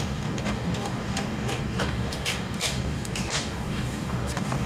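Scattered light clicks and taps from handling at the computer case, over a steady low hum.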